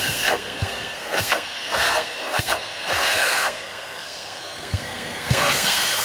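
Vacuum cleaner running with its nozzle worked over the dented dust cap of a woofer to suck the dents back out. The air hisses in repeated louder bursts as the nozzle is moved over the dome, with a few soft knocks.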